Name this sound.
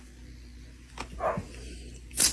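kitten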